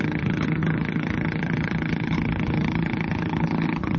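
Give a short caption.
Racing car engines running hard as cars go by on the ice track, their pitch shifting slowly.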